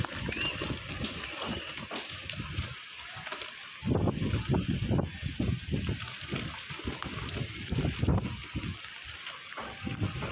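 Heavy rain falling in a storm, a steady hiss, with gusts of wind buffeting the microphone in irregular low surges.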